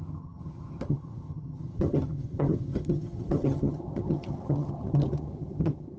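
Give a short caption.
Footsteps on wooden stairs and attic floorboards.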